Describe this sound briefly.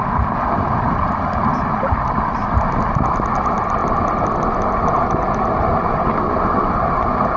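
Steady underwater noise picked up by a submerged camera.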